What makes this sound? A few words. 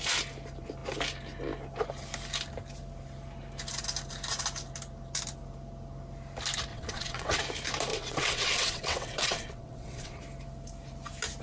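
handling noise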